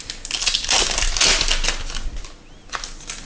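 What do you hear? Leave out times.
Foil trading-card packs being torn open and crinkled by hand: a string of sharp crinkling and tearing noises that come and go in clusters.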